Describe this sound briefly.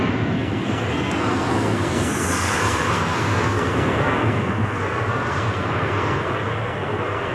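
Tupolev Tu-134A-3 jet airliner flying low over on landing approach, its two Soloviev D-30 turbofans giving a loud, steady jet roar. A high whine in it drops slowly in pitch as the aircraft passes over and moves away.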